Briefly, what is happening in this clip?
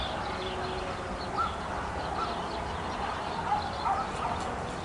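Birds calling outdoors.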